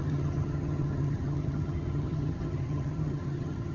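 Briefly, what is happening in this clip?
Cabin noise of a Boeing 777-300ER rolling on the runway just after landing: a heavy, steady rumble of wheels and engines that eases slowly as the aircraft slows.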